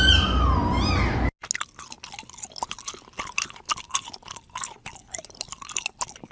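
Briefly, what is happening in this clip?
A kitten mews with gliding, high calls over a steady low hum.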